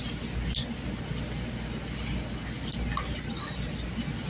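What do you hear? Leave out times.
A handful of small, sharp clicks and taps at uneven intervals as fingers press and shift a graphite-coated piece in a silicone mold of blue plating solution.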